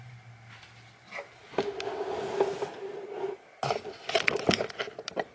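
A large piece of sherpa-backed plaid fabric rustling and brushing as it is gathered up and handled, with a quick run of soft bumps and clicks in the second half.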